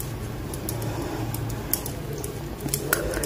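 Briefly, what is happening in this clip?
Metal double-pointed knitting needles clicking lightly and irregularly against each other as stitches are knitted.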